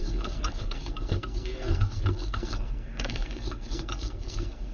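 Small tools and parts being handled on a soldering workbench: irregular scraping and rubbing with light clicks, over a low steady hum.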